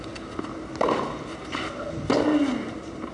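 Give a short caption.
Tennis ball struck back and forth by rackets in a baseline rally on a clay court.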